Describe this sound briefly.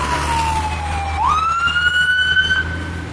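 Fire truck siren wailing: its tone falls slowly.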